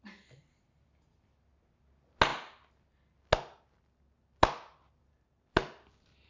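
Four slow handclaps by one person, about a second apart, the last one softer.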